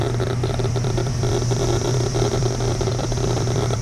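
CD V-700 Geiger counter clicking rapidly as its probe is held over a red Fiestaware plate; the dense run of counts comes from the plate's radioactive uranium glaze. A steady low hum runs underneath.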